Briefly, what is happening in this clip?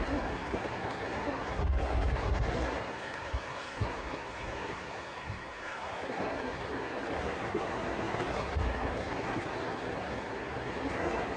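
The fast-flowing Lower Deschutes River rushing steadily, with a few brief low thumps.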